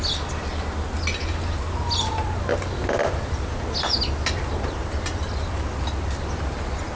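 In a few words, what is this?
bird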